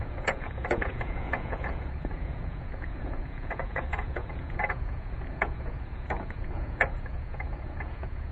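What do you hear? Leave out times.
A wrench working a power steering hose fitting as it is threaded onto the pump: irregular light metallic clicks and taps. A steady low hum runs underneath.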